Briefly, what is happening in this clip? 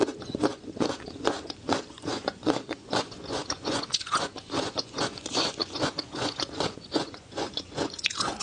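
Close-miked chewing of a mouthful of crispy flying fish roe: a dense, continuous run of sharp crunching and popping clicks.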